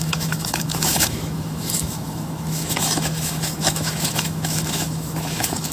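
A black nylon sheath being handled as the steel axe head of a multi-tool is drawn out: a few sharp clicks from its metal snap fastener and the tool, the clearest about two and a half seconds in, over soft fabric rustling.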